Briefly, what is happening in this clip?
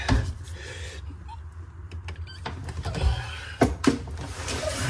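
Scattered knocks and scraping of hands handling copper pipework and a push-fit valve, over a steady low rumble.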